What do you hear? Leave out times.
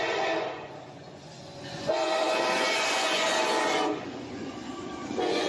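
Diesel locomotive air horn sounding a series of long and short blasts over the low, steady rumble of the locomotive.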